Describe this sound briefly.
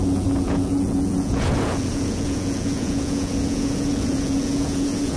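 Yamaha WaveRunner jet ski engine running steadily at speed, a constant drone, under the rush of spray and wind on the microphone.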